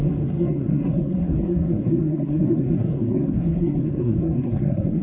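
Cabin noise inside a Boeing 737-800 on the ground: the CFM56-7B engines' steady rumble with a constant droning hum as the jet taxis.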